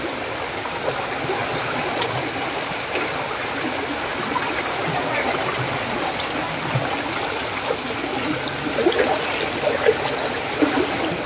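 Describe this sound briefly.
Muddy floodwater from heavy rain rushing and gurgling in a steady flow along a flooded lane.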